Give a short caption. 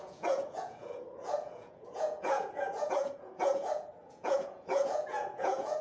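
Several dogs barking continuously in a shelter kennel block, the barks overlapping with no pause.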